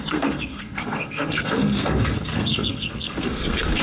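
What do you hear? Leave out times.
Young grow-out chickens, about eight weeks old, peeping and clucking in a coop with wings flapping.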